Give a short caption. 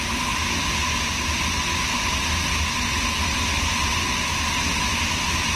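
Sonex light aircraft in steady flight: its engine and propeller running at a constant, unchanging pitch, under a heavy rush of wind on a camera mounted outside below the wing.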